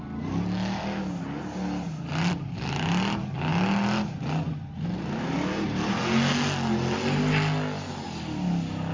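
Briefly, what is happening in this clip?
A burnout truck's engine held at high, steady revs with the rear tyres spinning and squealing.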